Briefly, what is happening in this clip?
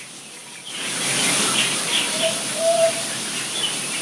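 Birds chirping over a steady outdoor hiss.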